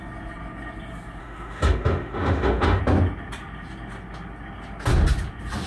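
HTP UTF 80 boiler with its fan off and only the water circulating: a faint steady hum. A few knocks and rattles come about two to three seconds in, and one loud sharp knock about five seconds in.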